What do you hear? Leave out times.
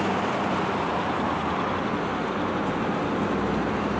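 Street traffic: cars and trucks driving past, a steady mix of engine hum and tyre noise.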